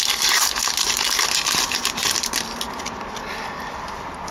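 Shiny foil wrapper of a hockey card pack being torn open and crinkled in the hands, a dense crackling for the first couple of seconds, then only light handling noise.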